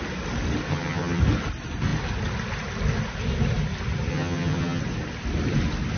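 Swollen floodwater churning and rushing past a concrete wall, a steady noisy rush with an uneven low rumble.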